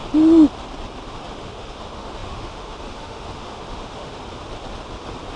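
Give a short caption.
Steady rush of distant falling and running water from a forest waterfall and its stream.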